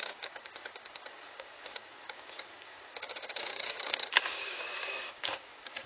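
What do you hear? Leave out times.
A kitten batting and chasing a tinsel ball across carpet and a vinyl floor: light crinkly rustles and small clicks and pats, coming in short spells with quieter gaps between.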